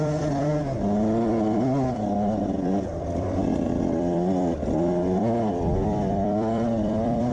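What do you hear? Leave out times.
Dirt bike engine revving up and down continually as it is ridden over a rough trail.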